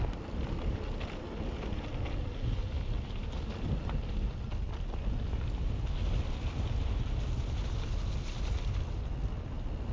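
Wind buffeting the microphone and a steady low rumble from a Mondraker electric mountain bike rolling along a trail, with a few small clicks and rattles.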